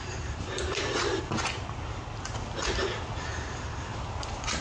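A man breathing hard between burpee reps, a few short heavy exhales, with several sharp taps and scuffs.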